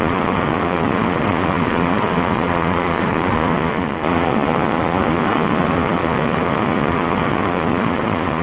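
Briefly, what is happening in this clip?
Steady, loud rush of Gibbon Falls, an 84-foot waterfall on the Gibbon River.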